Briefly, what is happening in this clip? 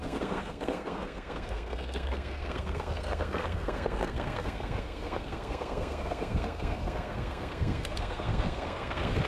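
Mountain bike being ridden along singletrack over thin snow and mud: a steady rough tyre-and-trail noise with scattered rattles and knocks from the bike, over a low wind rumble on the camera microphone.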